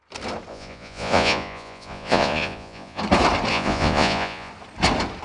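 Dodge Ram pickup truck tumbling down a steep dirt embankment in a rollover test: a series of heavy crashes about once a second as the body slams into the ground, with rumbling between them.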